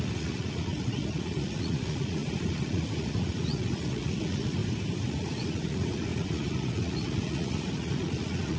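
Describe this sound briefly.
Steady low rumble of outdoor background noise at an even level.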